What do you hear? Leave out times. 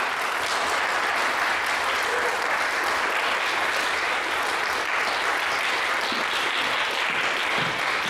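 Audience applauding.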